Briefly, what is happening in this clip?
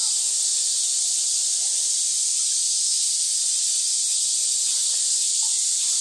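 Cicadas droning steadily in a dense, high-pitched hiss.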